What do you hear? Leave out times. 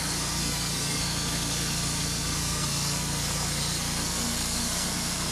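Wood-Mizer LT35 portable band sawmill running.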